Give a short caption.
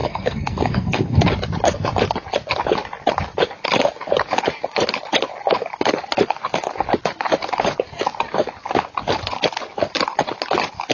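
Horse hooves clip-clopping on a dirt track, a steady run of hoofbeats.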